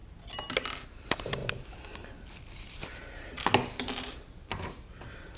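Metal lock-picking tools clicking and clinking against a brass Mila Evolution euro-profile cylinder: two quick clusters of sharp metallic clicks with a brief ring, about half a second in and about three and a half seconds in, with a few single clicks between.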